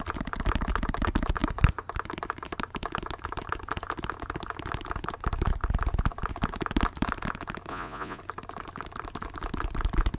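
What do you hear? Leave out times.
Fast fingertip tapping on a small black plastic device. Several tapping tracks are layered over each other into a dense, continuous clatter with no pauses.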